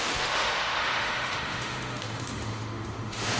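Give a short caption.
High-pressure washer spray rinsing down a dump truck: a steady, rain-like hiss of water jetting and splashing off the body.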